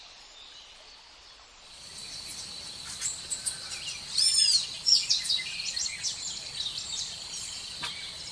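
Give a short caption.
Wild birds calling in forest: many short, sharp high calls. For the first part they are louder over a steady high whine.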